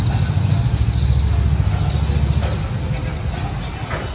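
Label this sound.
wind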